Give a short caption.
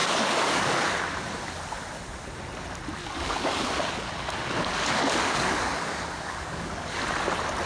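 Small waves breaking and washing up a sandy beach.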